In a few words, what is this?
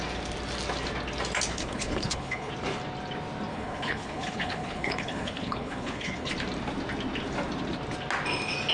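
whisking eggs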